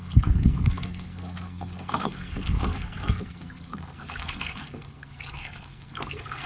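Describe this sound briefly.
Small waves lapping and trickling among shoreline rocks, with scattered small clicks and a few low rumbling bumps of wind on the microphone.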